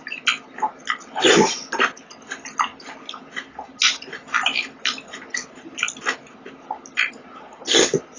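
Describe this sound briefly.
Close-up eating of fruit jelly: a plastic spoon clicks and scrapes in plastic cups, with wet squishing of jelly and chewing.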